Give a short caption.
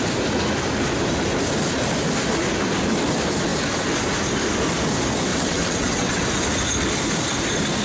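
Freight train cars rolling past close by at speed: a steady rumble with the clickety-clack of steel wheels over the rail joints.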